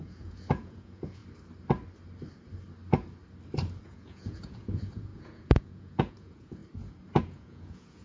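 Sharp metallic clicks and knocks at irregular intervals of roughly a second, the loudest about five and a half seconds in, from the splined input shaft being worked by hand in the front pump of a Chrysler A-904 TorqueFlite transmission. A low steady hum sits under them.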